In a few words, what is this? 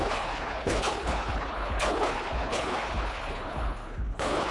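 pistol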